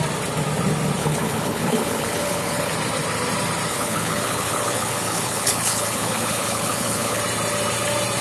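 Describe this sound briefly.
Lada Niva VAZ-2131's four-cylinder petrol engine being started.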